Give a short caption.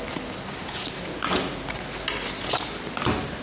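Pokémon trading cards being slid one at a time from the front to the back of a small stack held in the hands.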